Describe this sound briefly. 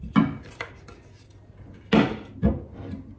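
Wooden scabbard and blade being handled on a wooden tabletop: several wooden knocks and rubs.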